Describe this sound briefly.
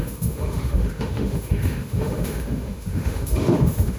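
A hand-cranked Revenge fly reel being wound in, pulling a fly-covered sticky ribbon onto its spool: irregular rattling and crackling.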